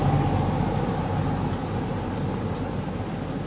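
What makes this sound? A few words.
vehicle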